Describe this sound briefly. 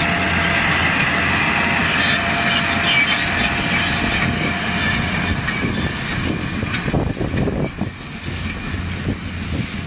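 Claas Ares 814 tractor's diesel engine running steadily as it pulls a Claas Variant 180 RotoCut round baler past, fading as it moves away.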